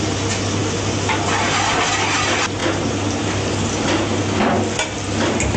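Metal spoons and tongs knocking and scraping against steel frying pans as curries cook on a commercial gas range, with frying sizzle through a stretch near the start. Several sharp clatters come in the last couple of seconds, over a steady low hum.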